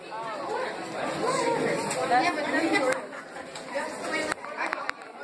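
Indistinct chatter of several voices talking at once, with a few sharp clicks in the second half.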